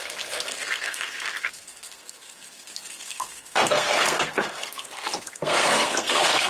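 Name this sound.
pouring water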